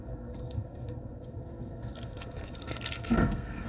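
Small plastic bag of metal ear plugs being handled and opened by hand: faint crinkles and light clicks, then two louder sharp crackles close together near the end.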